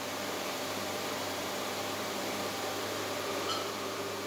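A machine running with a steady, even hum.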